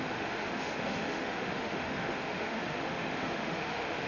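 Heavy truck rolling slowly on a wet road: a steady, even rush of engine and tyre noise.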